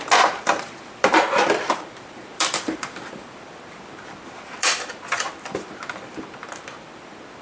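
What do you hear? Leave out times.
A small electric screwdriver runs in three short spells, backing screws out of the bottom panel of an Acer 7720 laptop. Around them come sharp clicks and knocks of the laptop's plastic case and metal parts being handled.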